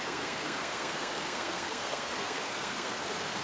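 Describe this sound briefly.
Steady rush of a small waterfall splashing down onto rocks.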